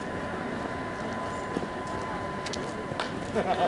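Indistinct talk from players and spectators at an outdoor softball field over a steady faint whine. There are a couple of sharp clicks about three seconds in, and louder voices near the end.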